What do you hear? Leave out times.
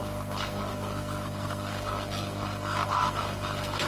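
Hot-air rework station blowing steadily with a low hum as it heats a flux-coated MOSFET on a TV power board to desolder it. A few light clicks and scrapes of metal tweezers on the board.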